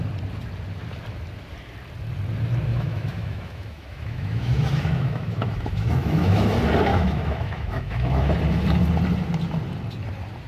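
2021 Toyota Tacoma TRD Off-Road's engine pulling in slow surges, rising and falling several times, as the truck crawls over a rocky creek bed, with stones crunching and clicking under the tyres.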